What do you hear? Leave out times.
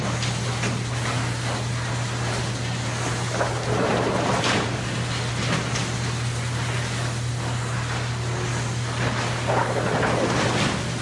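Sawmill tilt hoist and chain transfer running: a steady low machine hum.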